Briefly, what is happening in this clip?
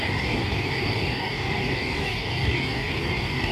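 Outdoor bush ambience: a steady low rumble and a steady high-pitched whine.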